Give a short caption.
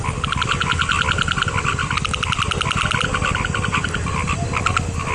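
Frogs calling.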